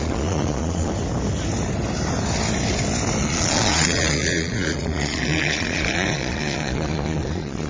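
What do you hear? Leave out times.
Motocross motorcycles racing past on a dirt track, their engines running hard, with wind buffeting the microphone.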